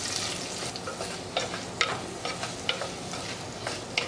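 Onions with salt frying in oil in an unglazed clay pot, sizzling steadily as they are stirred with a wooden spoon. Scattered light clicks and scrapes of the wooden spoon against the pot.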